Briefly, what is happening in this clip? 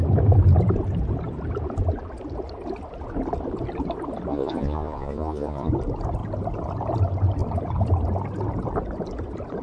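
Scuba diver breathing underwater through a regulator.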